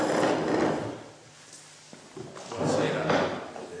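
Microphone handling noise: two bursts of rubbing and knocking, about a second each, as the microphone on its table stand is gripped and moved.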